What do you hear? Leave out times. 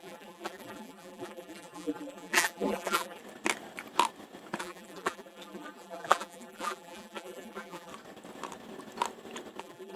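Dry raw Rojolele rice grains being chewed: irregular crisp crunches.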